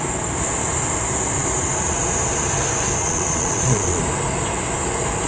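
Gas-fired glassblowing furnace and glory hole running steadily: a constant broad rushing noise with a high hiss, unchanging throughout.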